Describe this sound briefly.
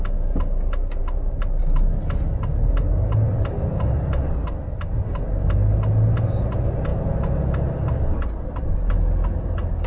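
Volvo FH truck's diesel engine and road noise heard inside the cab: a steady low rumble as the truck pulls away and picks up speed.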